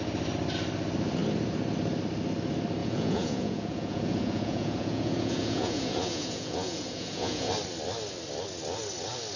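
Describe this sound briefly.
Maestro Plus CS6500L two-stroke chainsaw running at high revs while cutting into a large wooden stump.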